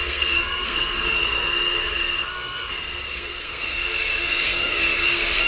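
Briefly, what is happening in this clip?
Cordless drill spinning a wire wheel against an outboard's aluminium lower unit: a steady motor whine with the scratchy hiss of the wire bristles, scrubbing off bottom paint and loose aluminium eaten away by electrolysis corrosion.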